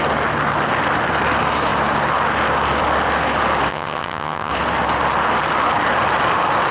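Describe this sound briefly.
Large-scale garden railway train running along its track, heard up close from a camera riding on the train: a steady rolling noise of wheels on the rails.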